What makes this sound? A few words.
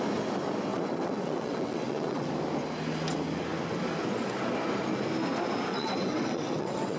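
tram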